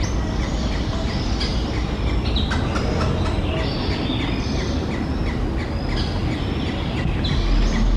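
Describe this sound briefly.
Wild birds chirping and calling in a forest: many short, high chirps overlap over steady background noise.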